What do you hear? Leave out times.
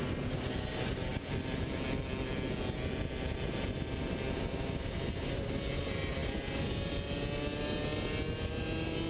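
Rotax DD2 125cc two-stroke kart engine heard onboard at speed, its pitch falling and climbing with the throttle.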